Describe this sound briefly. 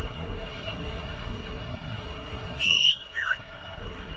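Wind rushing over the camera microphone of a mountain bike coasting downhill on asphalt, a steady noise.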